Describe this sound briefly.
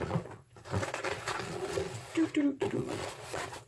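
Off-camera rummaging for a small Torx (T8) driver bit among tools.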